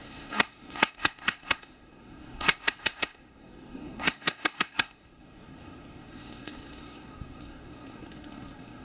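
Airsoft rifles firing: sharp snapping shots in quick strings of four to six, with one lone shot before them and short pauses between the strings.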